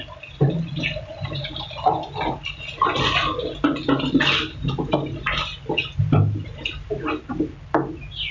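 Thick tomato spaghetti sauce bubbling and plopping in a frying pan, a run of irregular pops and splutters. Near the end a spatula stirs through the sauce.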